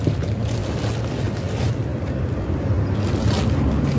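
Thin plastic produce bags crinkling several times in short bursts as a hand handles bagged bok choy, over a steady low rumble.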